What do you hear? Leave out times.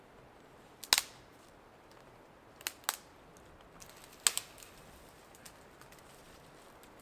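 Dead conifer branches snapping as they are broken off by hand: half a dozen sharp single cracks spread well apart, with quieter crackles between them.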